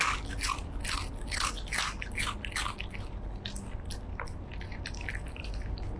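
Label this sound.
dog chewing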